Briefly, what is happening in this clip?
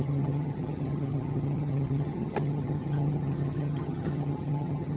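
Steady low hum and rumble of supermarket background noise.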